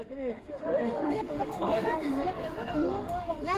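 Several people talking at once: overlapping chatter of voices, with no clear words.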